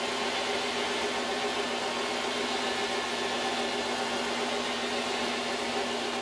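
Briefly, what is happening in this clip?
Grizzly G0602 bench lathe running steadily, its motor and spindle gearing giving a constant whine while a center drill is fed into the spinning workpiece.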